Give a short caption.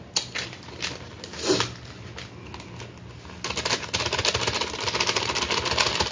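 A crinkly plastic snack bag of shoestring potato sticks being handled and shaken out, the dry sticks crackling and rustling. It starts as scattered small clicks.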